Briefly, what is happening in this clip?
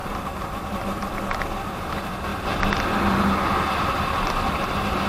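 Steady running noise of a windscreen-equipped two-wheeler on the move: a low motor hum under wind and road noise, with a few light clicks or rattles.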